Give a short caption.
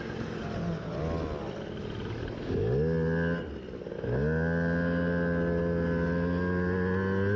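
Two-stroke 50cc Yamaha Jog scooter engine revving.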